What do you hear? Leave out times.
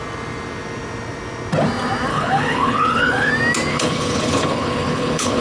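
1991 Apple LaserWriter II laser printer starting a print job.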